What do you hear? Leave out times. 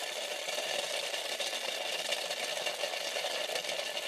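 Styrofoam packing pellets, charged to tens of kilovolts, bouncing between the aluminium-taped base and lid of a plastic CD spindle cover in a fast, continuous rattle.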